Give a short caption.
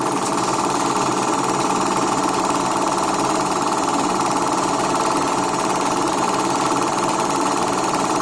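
Home-movie film projector running steadily, a constant mechanical clatter and whir from its motor and film-advance mechanism.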